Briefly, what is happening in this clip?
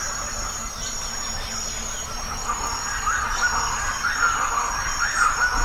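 Forest birds singing: many quick wavering chirps, with a high thin note repeated over and over, above a faint low rumble.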